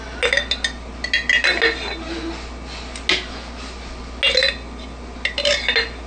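A spoon clinking and scraping against a glass jar and the plastic bowl of a food processor as thick cream is scooped from the jar into the bowl. The sound comes in about five short clusters of clinks and knocks, with a brief ring after some of them.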